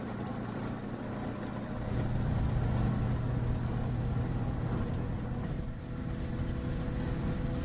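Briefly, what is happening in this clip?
A 2003 Subaru WRX's turbocharged flat-four engine, fitted with an aftermarket exhaust, running steadily as heard from inside the cabin.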